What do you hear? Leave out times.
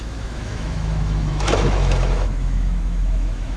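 A three-jaw oil filter wrench on a ratchet turning a rusted spin-on oil filter loose on a Nissan MR20DE engine.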